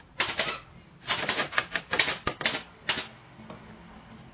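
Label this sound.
hammer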